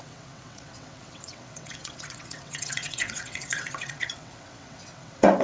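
Clear liquid trickling in a thin, uneven stream from a small glass bottle into a small ceramic cup, starting about one and a half seconds in. Near the end the glass bottle is set down on the countertop with one sharp knock, the loudest sound.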